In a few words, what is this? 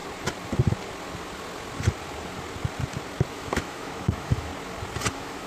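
carburetor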